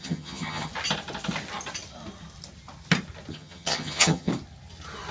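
A person turning over on a padded chiropractic table: clothing and table pads rustling, then a few sharp knocks and creaks from the table about two and a half and three and a half seconds in.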